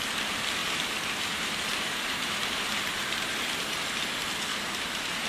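Märklin H0 model freight train rolling along metal track: a faint, steady rattling hiss of the wagons' wheels on the rails.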